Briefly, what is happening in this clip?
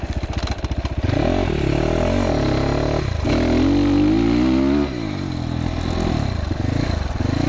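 GPX FSE300R dirt bike's four-stroke single-cylinder engine under way, its pitch rising and falling again and again as the throttle opens and closes, with a deep, throaty exhaust note.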